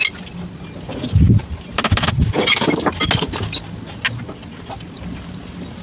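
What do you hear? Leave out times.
Broken ceramic tile pieces clinking and being tapped into wet mortar with a hand tool.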